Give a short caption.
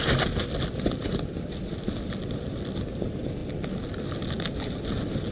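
White-tailed eagle working in the dry grass and twigs of its nest, a close rustling and crackling of dry nest material.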